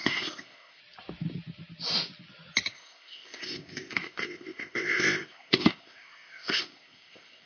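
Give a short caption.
Noodles being eaten: slurping and chewing, with a metal fork clinking sharply against a ceramic bowl several times.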